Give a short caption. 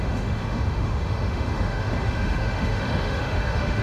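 Freight train of container flatcars carrying open-top trash containers rolling past close by: a steady low rumble of steel wheels on the rails.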